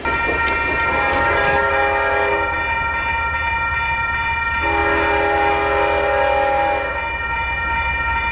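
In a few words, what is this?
train horn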